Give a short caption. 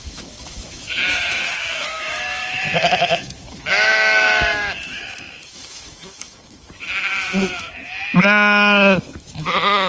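Zwartbles sheep bleating over and over, a dozen or so separate calls from the flock.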